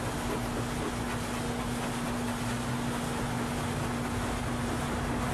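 Honey bees of an opened hive buzzing: a steady hum at one constant pitch over a noisy wash.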